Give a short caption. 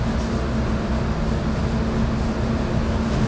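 Steady hum and rushing noise of commercial dish-room machinery, with a constant low tone.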